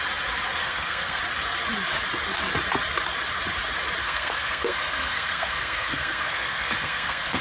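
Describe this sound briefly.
Steady hiss of sauce sizzling in a steel wok over a portable gas stove, with a metal utensil clinking and scraping against the wok as the sauce is stirred.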